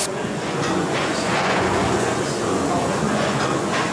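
Hawthorn Davey triple-expansion steam pumping engine running: a steady, dense mechanical clatter, dull and muffled with the top end missing.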